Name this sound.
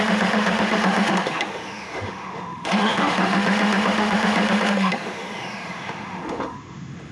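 car engine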